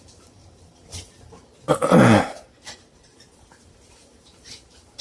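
A person's short vocal sound, about one and a half seconds in, falling in pitch and rough like a grunt or throat clearing. Faint scattered clicks are heard around it.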